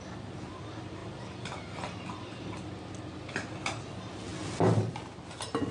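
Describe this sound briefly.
Metal spoon stirring a dry gram-flour and spice mix in a glass bowl: soft scraping with irregular sharp clinks of metal on glass that ring briefly.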